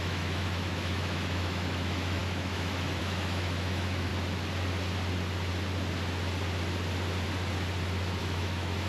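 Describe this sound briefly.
Ferry's diesel engines droning steadily at cruising speed, a constant low hum, over the rushing wash of the propeller wake behind the stern.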